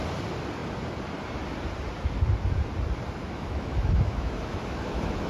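Steady rush of sea surf breaking against the cliffs below, mixed with wind, with two short gusts buffeting the microphone about two and a half and four seconds in.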